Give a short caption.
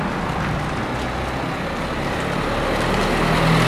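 Two cars driving past one after another on a city street, their engine and tyre noise swelling and fading away.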